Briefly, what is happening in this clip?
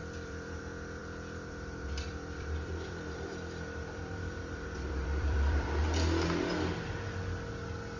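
A steady mechanical hum runs throughout.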